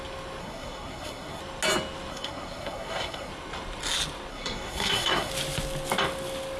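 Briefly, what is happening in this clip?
A slotted spatula scraping and tapping in a frying pan as scrambled eggs are stirred on a gas stove.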